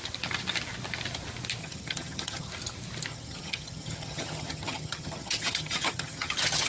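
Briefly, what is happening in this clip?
Kraft wrapping paper and packing tape being cut, peeled and pulled open by hand.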